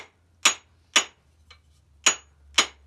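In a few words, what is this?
hammer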